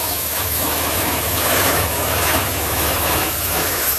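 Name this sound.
hose spray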